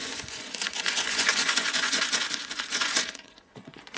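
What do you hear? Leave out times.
Ballast poured from a bag into the neck of a plastic pond bottom drain.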